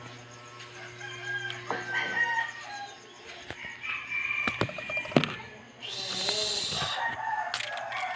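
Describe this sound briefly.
Roosters crowing again and again in the background.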